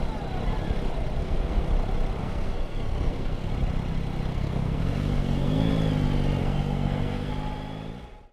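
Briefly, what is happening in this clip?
Yamaha Tracer 9 GT's three-cylinder engine running at low speed, with wind noise on the microphone.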